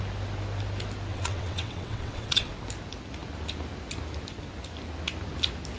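Kitten eating wet food from a plastic bowl: faint, irregular little clicks and smacks of chewing and licking, two of them a bit sharper about two and five seconds in, over a low steady hum.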